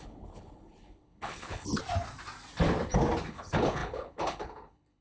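Ikarus 412 trolleybus coming to a stop, its running noise dying away. About one and a half seconds in, a sudden hiss of compressed air comes as the pneumatic doors open, followed by several clunks. The sound cuts off suddenly near the end.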